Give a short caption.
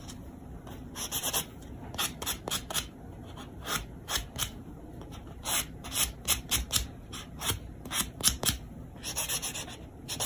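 Fingernails filed with a hand-held nail file: short, scratchy strokes in quick runs, with one longer, louder stroke late on.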